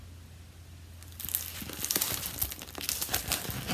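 Plastic-covered diamond painting canvas crinkling and crackling as it is handled and flexed, starting about one and a half seconds in and going on in a quick run of crackles.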